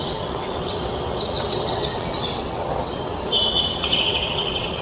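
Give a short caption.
A faint, continuous chorus of high-pitched bird chirps and rapid insect trills.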